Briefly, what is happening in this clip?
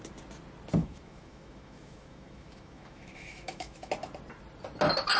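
Kitchen handling sounds while making yogurt: scattered clinks and knocks of glass jars and a plastic measuring jug on a countertop, with milk being poured and stirred.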